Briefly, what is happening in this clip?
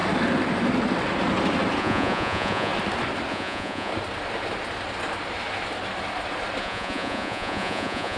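Bachmann OO-gauge model trains running on the layout track, the wheels rolling and rattling over the rails. It is loud as a rake of coaches passes close, dies down for a while.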